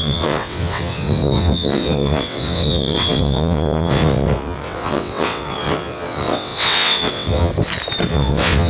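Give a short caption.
Fireworks display.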